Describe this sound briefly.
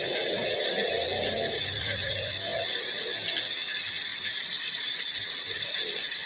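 Hot oil sizzling steadily around a whole breaded chicken deep-frying in a pot.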